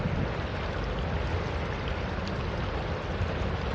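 Steady rush of a fast-flowing river with a low rumble underneath, from a freight train rolling slowly on a steel truss railroad bridge.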